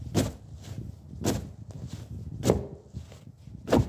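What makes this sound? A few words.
stomping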